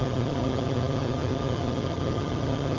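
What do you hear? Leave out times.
Steady low hum with a faint hiss: the room tone of a church hall, with no other event.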